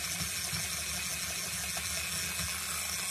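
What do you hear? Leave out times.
Electric hand mixer running steadily at constant speed, its beaters whirring through creamy cake batter in a glass bowl.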